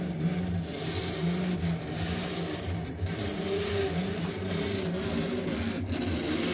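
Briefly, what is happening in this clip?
Delta 3D printer's stepper motors running through a print, humming in short tones that jump to a new pitch with each move of the print head, with a hiss above them.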